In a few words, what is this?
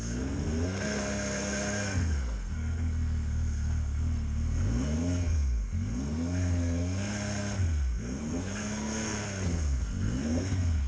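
snowmobile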